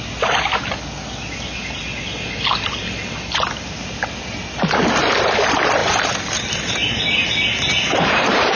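Water splashing and sloshing in short bursts, the two biggest splashes about five and eight seconds in.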